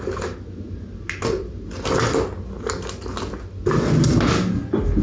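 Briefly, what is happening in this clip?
A hand rummaging through a cluttered desk drawer: irregular rustling of packets and papers and clattering of small objects, in short spells.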